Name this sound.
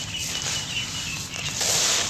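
crumbling soil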